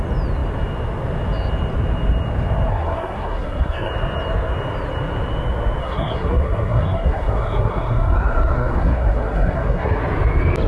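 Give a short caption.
Jet airliner engines running.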